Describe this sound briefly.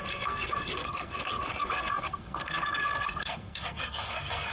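Metal spoon stirring undissolved sugar into liquid in a stainless steel pot, scraping around the bottom.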